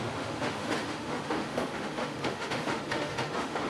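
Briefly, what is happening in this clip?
Freight train's diesel locomotives running past, a loud steady engine drone.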